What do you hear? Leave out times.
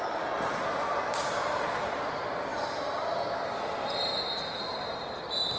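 A basketball bounced on a hardwood gym floor.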